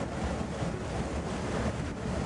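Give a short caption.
A motorboat's wake churning and splashing, with wind buffeting the microphone and the towing boat's engine running underneath, all steady. This is a boat under way, towing at speed.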